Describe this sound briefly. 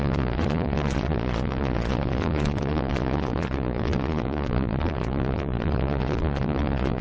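Steady wind rush on the microphone of a camera riding on a moving Honda Silver Wing GT 600 scooter, with the scooter's running noise beneath it.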